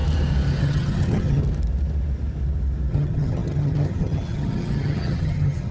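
A car's engine and road noise heard from inside the cabin while driving at low speed: a steady low rumble.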